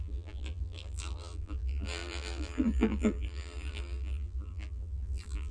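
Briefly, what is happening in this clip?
Chewing a bite of peeled boiled egg dipped in butter sauce: many small mouth clicks and smacks.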